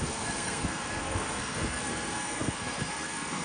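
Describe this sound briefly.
Steady aircraft turbine noise on a flight line, a constant rush with a faint high whine, with scattered knocks and clanks of aluminium loading ramps being set in place.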